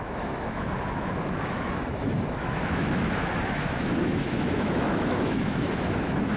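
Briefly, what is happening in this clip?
Wind buffeting a helmet camera's microphone during a fast ski run.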